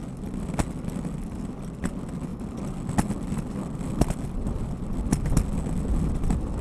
Pearl St, Boulder, CO, USA - USA Luggage Bag Drag #12
Recorded as part of the 'Put The Needle On The Record' project by Laurence Colbert in 2019.